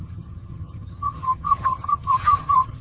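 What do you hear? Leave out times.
Whistled notes at one pitch.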